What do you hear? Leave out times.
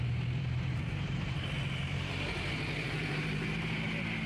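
Engine of a small motor vehicle running on the move, heard from inside the passenger cab, with a steady low hum and road noise.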